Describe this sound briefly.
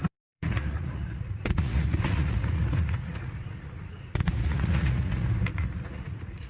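Fireworks display: a continuous barrage of launches, bangs and crackle, growing louder in steps.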